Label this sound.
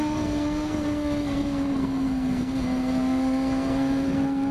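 motorcycle engine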